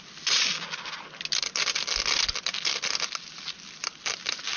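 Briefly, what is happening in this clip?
Plastic clicks, knocks and scraping from a Kärcher pressure washer's trigger gun and spray lance being handled and fitted together.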